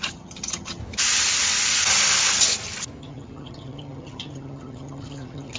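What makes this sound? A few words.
water sprayer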